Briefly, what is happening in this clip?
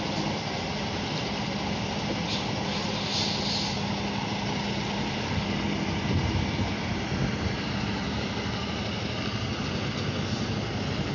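Semi truck's diesel engine running at low speed as the tractor-trailer reverses into a dock, a steady hum under continuous rushing noise.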